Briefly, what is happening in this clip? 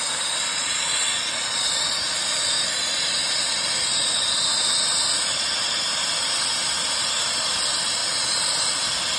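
Brazing torch flame hissing steadily, played on a copper line-set joint at an AC condenser's brass service valve while filler rod is fed in.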